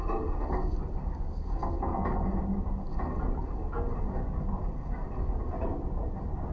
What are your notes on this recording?
a piece of rusty barbed wire, probably from the soviet times. contact microphones